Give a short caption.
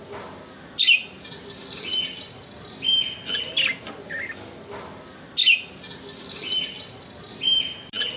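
Small birds chirping.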